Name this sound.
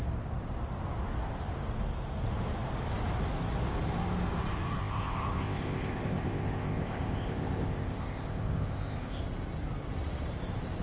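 siren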